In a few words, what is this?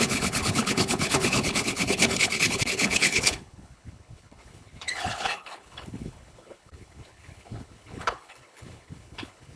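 knife scraping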